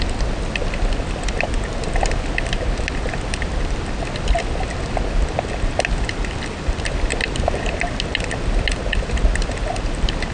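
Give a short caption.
Underwater sound picked up by an action camera in its waterproof housing while snorkelling over a reef.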